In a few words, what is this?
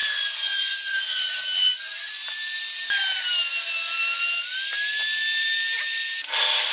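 power tool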